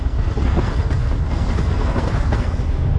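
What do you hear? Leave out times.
Wind buffeting a GoPro Hero 9's microphone on a fast mountain-bike descent over a dirt singletrack, a steady low rumble, with the knobby tyres on dirt and the bike rattling in frequent short clicks.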